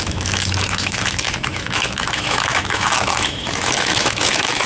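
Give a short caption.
Crinkling and crackling of a translucent paper envelope handled by hand as its sticker seal is peeled back and it is opened.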